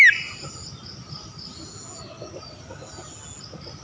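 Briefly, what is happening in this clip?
Oriental magpie-robin singing.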